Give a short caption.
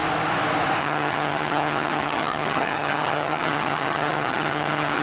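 Steady running noise of a commercial gas wok burner and a kitchen exhaust hood fan, with a constant hum of several steady tones under it.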